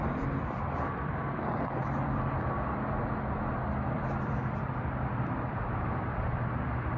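Steady low hum under an even rushing background noise, unchanging throughout.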